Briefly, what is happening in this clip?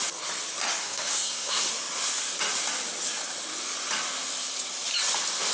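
A metal spoon stirring a thick mixture of roasted soybeans, sugar and condensed milk in an aluminium pot on the heat, with a steady sizzle and the spoon now and then clinking and scraping against the pot. The mixture is being cooked down to the setting point of soy rapadura.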